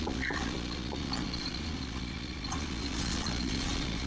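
Steady low rush of wind and water around a sailboat under sail, with scattered small clicks and taps from the boat's fittings.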